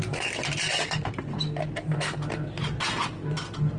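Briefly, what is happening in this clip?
Clear plastic pretzel containers and their lids clacking and rattling as they are handled, a quick run of sharp clicks, over a low hum that cuts in and out.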